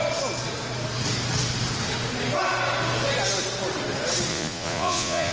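Several men shouting and calling out over one another in a gym during sprint drills, over a steady low hum.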